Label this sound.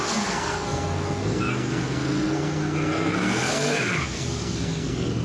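car engine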